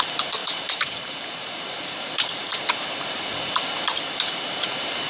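Keystrokes on a computer keyboard, typed in three short runs with pauses between them.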